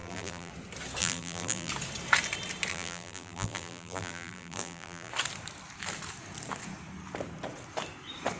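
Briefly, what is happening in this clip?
An indistinct, muffled voice in places, under near-constant clicking and rustling from close handling.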